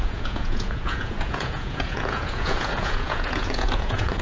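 Rainy city street ambience: many irregular small taps and clicks of rain and wet-pavement sounds over steady low background noise.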